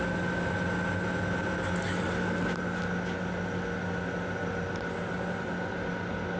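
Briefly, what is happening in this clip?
Steady interior drone of a Long Island Rail Road M7 electric railcar, heard from inside its restroom, with several held humming tones and a few light clicks.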